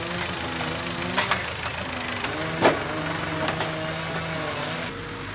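Tractor engine running under load as its hydraulic log-loader crane works, the engine note stepping up and down. There is a light knock about a second in and a sharp, loud clunk about two and a half seconds in as the grapple handles the log at the trailer. The engine sound cuts off about four and a half seconds in.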